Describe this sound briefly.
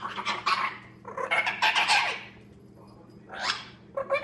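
A young male Indian ringneck parakeet making a string of harsh, raspy vocal bursts while playing.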